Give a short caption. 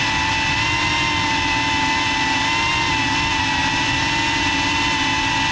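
Geprc FPV quadcopter's electric motors and propellers whining steadily in flight, heard from the onboard camera: a loud, high buzzing whine whose pitch wavers slightly.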